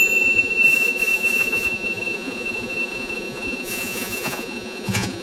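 A single bell-like chime rings out about a third of half a second in: its highest notes fade within a second, while one clear tone rings on and slowly dies away over about five seconds. A short click with a low thud comes near the end, over a steady background hiss.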